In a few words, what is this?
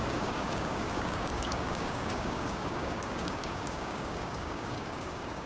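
rain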